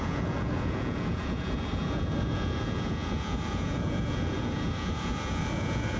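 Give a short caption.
A steady, loud, low rumbling drone with faint held high tones above it, unbroken and without a beat: an ominous sound-design bed from a TV drama's score.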